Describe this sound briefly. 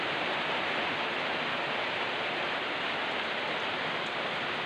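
Heavy rain falling in a steady, even hiss.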